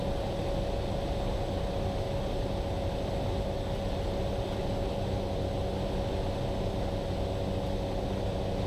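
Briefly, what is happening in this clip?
Cessna 208 Caravan's PT6A turboprop engine and propeller heard from inside the cockpit during final approach and landing.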